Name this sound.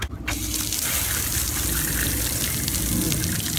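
hose spray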